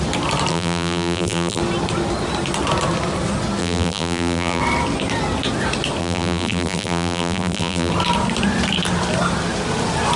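Several cats eating dry kibble together: a dense, irregular patter of sharp crunches and clicks as the pellets are bitten and chewed.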